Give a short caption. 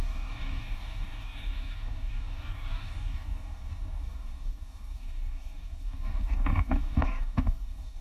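Wind buffeting an action camera's microphone in flight under a parasail, a steady low rumble.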